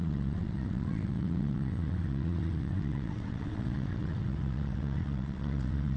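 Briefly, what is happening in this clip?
Steady low hum and rumble, even in level throughout, as the slingshot ride's capsule is let down on its cables.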